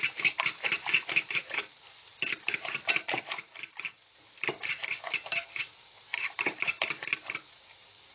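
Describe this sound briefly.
Raw eggs being beaten with a fork in a ceramic bowl: rapid clicking strokes in several bursts with short pauses.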